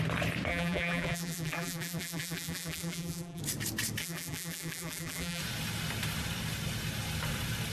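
Wooden spoon stirring thick pancake batter in a bowl: a quick, even scraping of about five strokes a second that stops about four and a half seconds in. A steady hiss follows, growing brighter near the end as pancakes sizzle on a hot griddle.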